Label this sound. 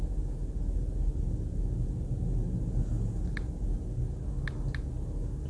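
phone keypad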